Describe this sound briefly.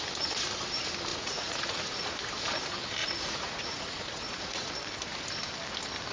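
Light rain falling on a stone wall and the leaves around it, faint, with many separate drops ticking.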